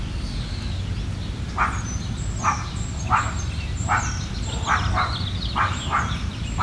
Soundscapes > Nature
Spring morning yard plane clipping weeds MKH416 x 2 4 24 2025 mix 2
A comforting soundscape of a small town in Illinois during spring when the birds are very busy establishing territories. This soundscape also features the slow, easy droning of several private airplanes flying lazy ovals in the blue warm sky. My neighbor also can be heard trimming hedges and cutting old, dry flower stalks. Enjoy, and I hope this recording takes you to a peaceful place of your home. Recorded on a Friday afternoon, April 25, 2025. Equipment: Recorder: Marantz PMD 661 Microphones: Two Sennheiser MKH 416 microphones arranged in ORTF configuration on a stand two feet above the ground.